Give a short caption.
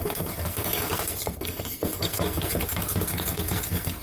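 Whisk beating rapidly against a bowl while mixing the balsamic sauce.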